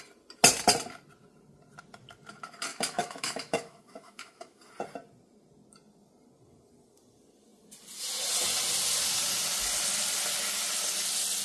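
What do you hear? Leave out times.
A slotted spatula clinks and knocks against a stainless steel bowl as a slice of bread is dipped in egg wash.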